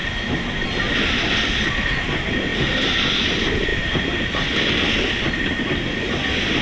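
W-class steam locomotive moving slowly on the triangle: a steady hiss with a thin, high, steady whine over it.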